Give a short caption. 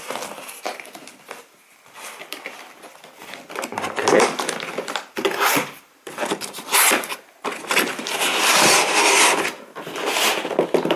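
Cardboard shipping box being handled and torn open: scraping, rubbing and tearing of cardboard and packing tape, with sharp clicks.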